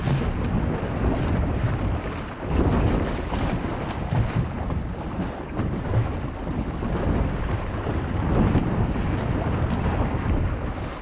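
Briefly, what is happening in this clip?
Wind buffeting the microphone in gusts over choppy saltwater slapping against the hull of a small bay boat.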